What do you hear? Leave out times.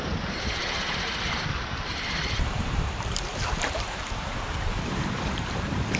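Wind buffeting the microphone with a steady rumble, over small sea waves lapping and sloshing.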